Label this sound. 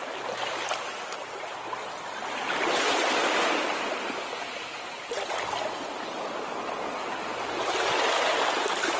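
sea waves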